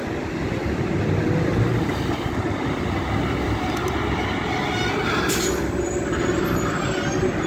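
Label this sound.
bus engine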